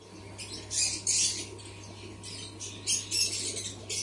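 Harsh bird squawks in short, irregular bursts, loudest about a second in and again around three seconds, over the steady low hum of an aquarium air pump.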